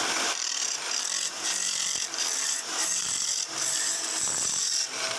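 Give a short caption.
Wood lathe spinning a wooden cot leg while a hand chisel shaves it: a continuous scraping hiss of wood being cut, rising and falling with frequent rasping scratches as the tool is pressed in and eased off.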